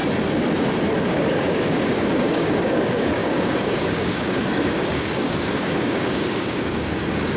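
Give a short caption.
Freight train rolling past at close range.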